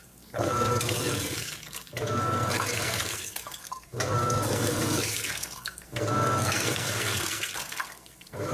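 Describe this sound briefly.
Panasonic NA-F180P7T 18 kg top-load washing machine in its wash cycle with a king-size comforter.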